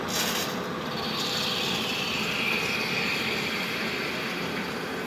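HMT Stallion 100 SU CNC lathe turning a workpiece during an automatic cycle: steady cutting and spindle noise. A brief hiss comes about half a second in, and a cutting whine falls in pitch around one and a half to two and a half seconds in.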